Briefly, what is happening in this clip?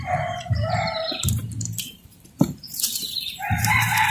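A chicken calling in the background.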